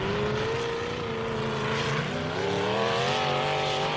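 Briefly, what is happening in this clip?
Several bonestock demolition derby cars' engines revving hard and easing off again and again over a steady low engine rumble, as the cars drive around and ram one another.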